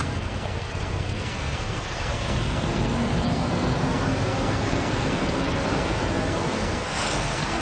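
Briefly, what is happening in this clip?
A sightseeing bus running through city traffic: a steady low rumble of engine and road noise.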